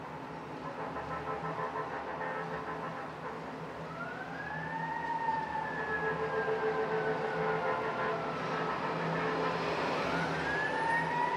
Soundscapes > Urban
An emergency vehicle comes from the distance and passes by with siren and honking. A bit later another one comes by as well.
urban, emergency, firetruck, siren, city, street, field-recording, ambulance, traffic, ambience